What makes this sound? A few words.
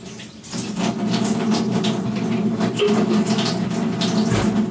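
water tap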